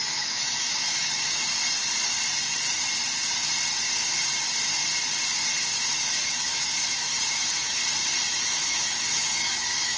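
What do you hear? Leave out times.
AMMCO brake lathe taking a rough cut on a large cast-iron brake rotor: a steady hiss of the bits cutting over the hum of the lathe.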